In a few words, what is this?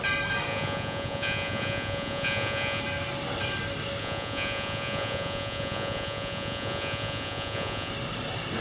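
locomotive bell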